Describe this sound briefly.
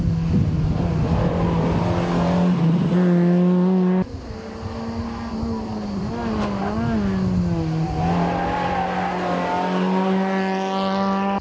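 Suzuki Swift rally cars' four-cylinder engines at high revs, one car after another. The revs dip and climb again as the cars lift off and accelerate through corners.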